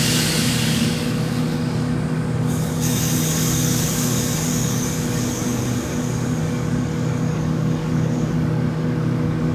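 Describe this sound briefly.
Standing Waratah electric train with its onboard equipment humming steadily. Three long stretches of air hissing lay over the hum.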